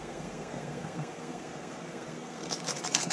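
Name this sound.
nail file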